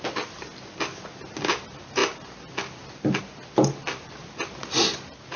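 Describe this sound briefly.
A person chewing crunchy corn tortilla chips with the mouth closed.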